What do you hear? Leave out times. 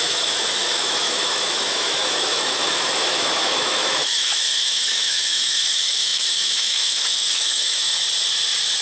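Steady, high-pitched drone of insects in tropical forest.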